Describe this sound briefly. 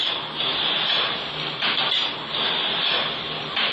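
YJ-18 automatic wire hanger forming machine running, bending PVC-coated steel wire into hangers.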